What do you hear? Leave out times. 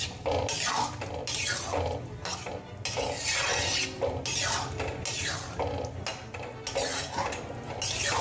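Metal spatula scraping and stirring green peas and potatoes through a thick masala in a metal kadai, in quick repeated strokes: the peas being fried together with the spices.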